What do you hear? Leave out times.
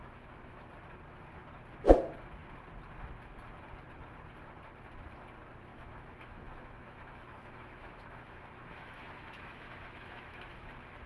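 Steady hiss of background room noise.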